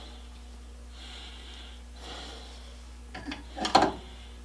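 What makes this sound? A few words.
threading die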